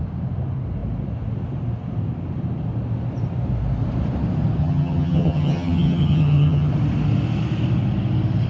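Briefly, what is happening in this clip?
Traffic on a busy multi-lane city street.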